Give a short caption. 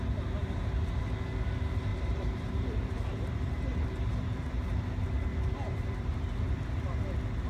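Steady low outdoor rumble with a faint constant hum, and faint distant voices now and then; no clear calls from the swans.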